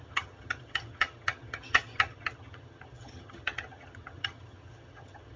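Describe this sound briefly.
Steel spoon clinking and tapping irregularly against a small white bowl while stirring milk powder and custard powder into cold milk to a lump-free paste.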